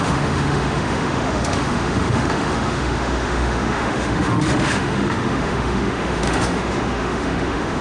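Steady rumbling background noise of a large open station concourse, with a short clatter about four seconds in and a smaller one about two seconds later.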